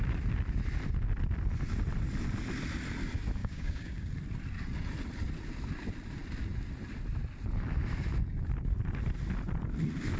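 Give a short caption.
Heavy wind buffeting on the microphone during a fast downhill run, rumbling and gusting, with the hiss of carving on packed snow swelling and fading turn by turn.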